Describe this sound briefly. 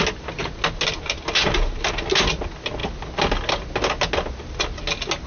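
Irregular clicks, knocks and light clatter of a Dual 1228 turntable deck being handled by hand, turned over and seated back in its plinth.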